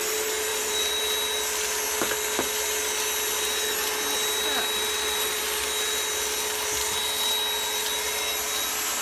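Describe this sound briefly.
Battery-powered vacuum cleaner running steadily with a high whine.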